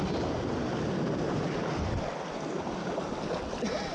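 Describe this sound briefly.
Sea waves washing against rocks, with wind rumbling on the microphone.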